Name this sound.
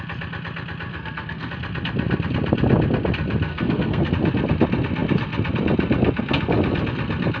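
walking tractor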